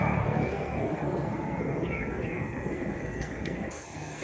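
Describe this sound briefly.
A motor vehicle passing.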